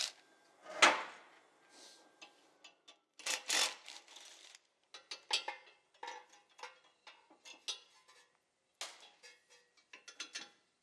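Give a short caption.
Metal parts and tools clinking and knocking at a Koenders windmill compressor as the three bolts holding its piston assembly are taken out.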